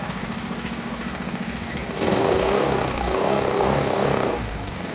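Briggs and Stratton 5 hp air-cooled four-stroke outboard motor idling, then revved up twice in quick succession, about two seconds in, before dropping back to idle.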